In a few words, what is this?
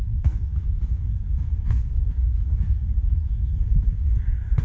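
animal call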